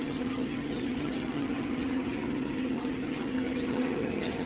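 A steady hum from a running appliance motor, several pitches held at once over a faint hiss.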